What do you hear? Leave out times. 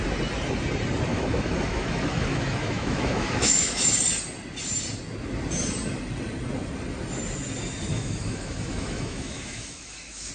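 Double-stack intermodal container train rolling past: a steady rumble of steel wheels on rail, with several brief, higher-pitched bursts of wheel noise.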